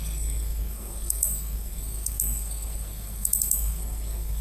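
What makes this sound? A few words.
computer mouse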